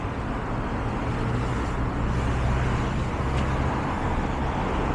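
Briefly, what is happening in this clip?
Steady city street traffic noise.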